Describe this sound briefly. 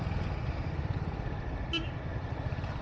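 Motorcycle engine running steadily while the bike is ridden.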